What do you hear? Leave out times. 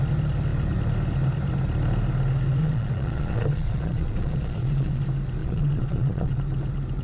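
Outboard motor running steadily under way, pushing a small skiff across the water with a constant engine drone.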